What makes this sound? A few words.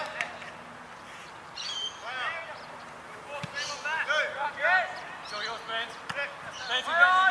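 shouting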